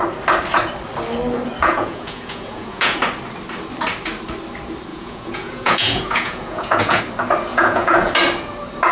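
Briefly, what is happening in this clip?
Metal utensils and dishes clinking, knocking and scraping in irregular clatter, as in food being handled and stirred in pots and bowls.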